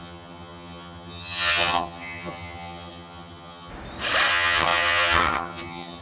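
Cordless drill driving screws through the steel hoops into a wooden barrel's staves, running in two bursts: a short one about one and a half seconds in, and a longer one of about a second and a half from about four seconds in.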